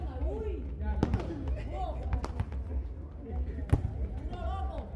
Cartagena, Barrio Getsemaní, Paisaje Sonoro Partido de Fútbol
El popular y tradicional picadito de fútbol, un partido con jugadores y canchas improvisadas, en calles, plazas, parques o potreros. Aquí una calurosa noche de enero. 10 pm en Cartagena